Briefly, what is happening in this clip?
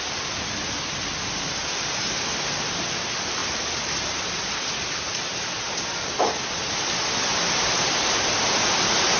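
Heavy rain pouring steadily down through tree foliage during a thunderstorm downpour.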